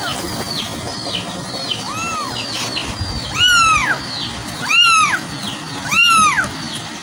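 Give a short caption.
Very young kittens meowing for their mother.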